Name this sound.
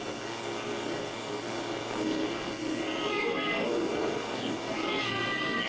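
cat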